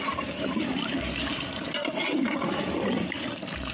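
Water poured in a steady stream into a large aluminium pot of chicken masala, splashing onto the meat and gravy as the biryani base is topped up with water before the rice goes in. A ladle knocks once against the pot about halfway through.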